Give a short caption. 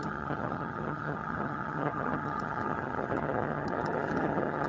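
InterCity 125 (HST) with a Class 43 diesel power car approaching at speed: its engine noise and a high, steady whine grow gradually louder.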